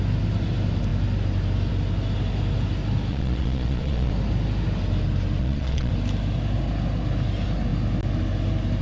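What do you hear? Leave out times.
Vehicle engine running steadily with a low hum as a truck loaded with acacia logs crawls up a rocky dirt track.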